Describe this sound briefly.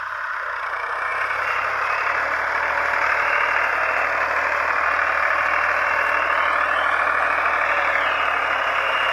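Diesel tractor engine running steadily under load as it pulls a plough through the soil.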